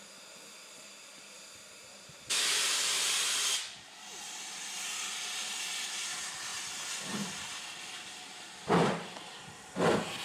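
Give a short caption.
Ivatt Class 2MT steam locomotive hissing at a stand.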